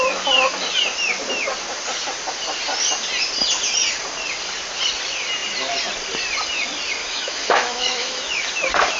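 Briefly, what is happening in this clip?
Birds chirping in many short, repeated calls. Over them come a few sharp pops and splashes of fish snapping floating feed pellets at the water surface.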